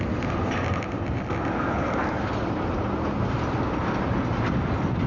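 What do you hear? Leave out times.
Freight train cars (tank cars, a boxcar and flatcars) rolling past on the near track, with a steady noise of steel wheels on the rails.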